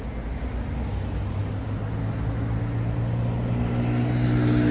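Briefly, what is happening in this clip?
Steady city road traffic.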